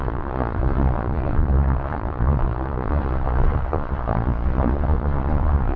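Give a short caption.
Steady wind buffeting the microphone, a loud, rough low rumble.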